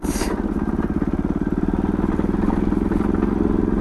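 Bajaj Pulsar NS200's single-cylinder engine running steadily at low speed while the motorcycle is ridden, with a brief hiss just after the start.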